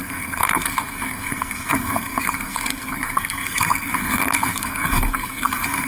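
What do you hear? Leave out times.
Paddle strokes on a narrow racing boat, picked up through its deck.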